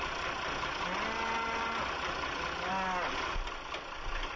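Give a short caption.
Cockshutt farm tractor engine running steadily while it works its front loader.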